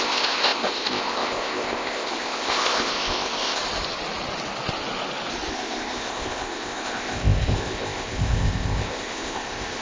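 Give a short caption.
Shallow, stony river rushing steadily over rocks, with splashes as a plastic bucket is dipped and swung through the current.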